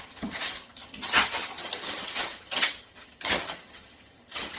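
A few scattered soft taps and rustles from a toddler's hands on a plastic infant car seat, with one slightly sharper knock about halfway through.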